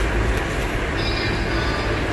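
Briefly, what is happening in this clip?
Thin plastic packaging crinkling and crackling as cotton-bud packs are handled and a bud is drawn from its zip bag.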